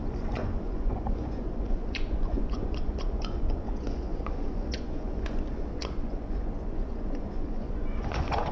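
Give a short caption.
A person chewing and crunching salted egg yolk flavoured crisps, with many short, sharp crackles scattered throughout.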